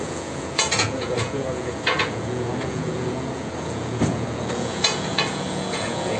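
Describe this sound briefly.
Metal blade knocking and scraping on a flat-top toast griddle as filling is chopped and pushed about, irregular clanks and taps with a light sizzle, over a steady hum.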